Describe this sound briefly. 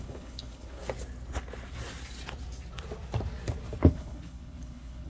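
Scattered light clicks and taps of toads, a box turtle and superworms moving about on the floor of a plastic tub.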